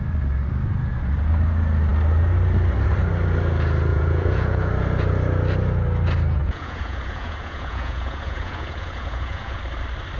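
ATV engines running and revving under load. About six and a half seconds in, the engine sound cuts off abruptly and leaves a quieter steady rushing noise, with one sharp knock near the end.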